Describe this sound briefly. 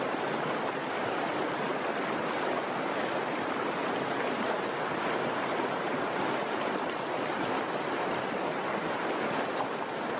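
Shallow, fast-flowing river rushing steadily.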